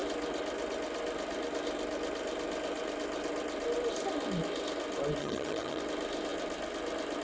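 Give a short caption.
Cine film projector running steadily, a continuous mechanical whirr of the film transport and motor.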